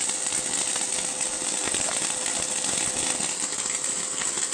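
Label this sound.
electric arc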